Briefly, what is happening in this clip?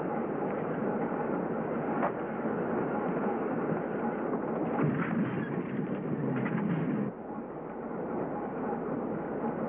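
Subway train running, heard from inside the car.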